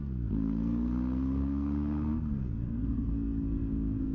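Motorcycle engine, heard from the rider's seat, pulling up through the gears. The revs climb, drop at an upshift about half a second in, climb again, and after a second upshift about two and a half seconds in settle to a steady cruise.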